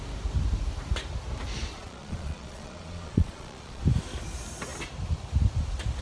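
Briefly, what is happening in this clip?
Power tailgate of a Honda Odyssey minivan opening: its motor runs steadily as the hatch lifts, with scattered light knocks and clicks.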